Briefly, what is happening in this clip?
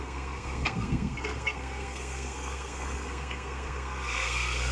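Diesel engine of an IHI hydraulic excavator running steadily under work.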